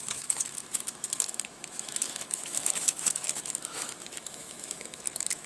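Clear plastic packaging crinkling as it is handled, a thin plastic sleeve and a clear plastic tray giving many small, irregular crackles.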